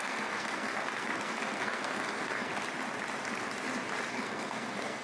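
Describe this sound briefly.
Audience applauding steadily.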